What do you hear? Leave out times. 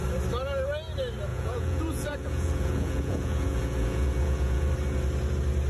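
Skid steer engine running steadily under throttle as the machine is driven.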